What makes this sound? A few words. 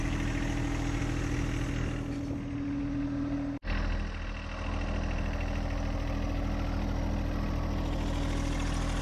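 tractor engine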